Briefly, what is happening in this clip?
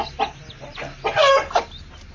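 A brood of newly hatched chicks peeping continuously in quick, high calls, with the mother hen clucking among them and letting out three loud drawn-out calls spread through the stretch.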